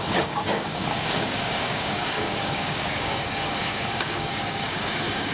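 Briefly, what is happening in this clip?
Steam locomotive 34027 'Taw Valley', a Bulleid West Country-class 4-6-2, hissing steam steadily and loudly.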